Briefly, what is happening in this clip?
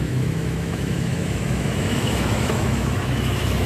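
Road traffic: motorcycles and cars passing one after another on a wet road, each rising and fading over a steady low engine rumble.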